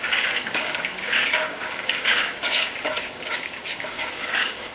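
Cooked white beans and chorizo being tipped and shaken out of a plastic bowl into a Thermomix mixing jar, in a run of short, uneven bursts about three a second.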